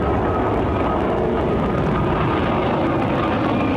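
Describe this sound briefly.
Twin-engine Japan Airlines jet airliner climbing out at takeoff thrust: loud, steady jet engine noise with a faint high whine.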